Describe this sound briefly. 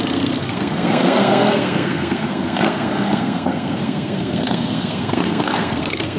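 A procession of Harley-Davidson V-twin motorcycles riding slowly past one after another, their engines running continuously, each bike's pitch rising and falling as it revs and passes.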